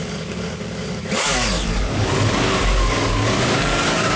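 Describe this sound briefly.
The freshly rebuilt boxer engine of a Subaru Legacy GT-B runs steadily.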